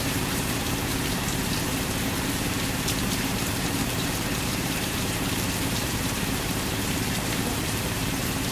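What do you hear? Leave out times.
Steady rain falling, with a faint low drone from the JCB excavator's diesel engine beneath it.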